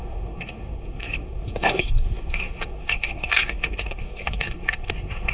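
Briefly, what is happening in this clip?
Plastic housing parts of a plug-in remote-controlled mains socket being handled and fitted back together: irregular small clicks, taps and scrapes, a few louder knocks among them, over a steady faint hum.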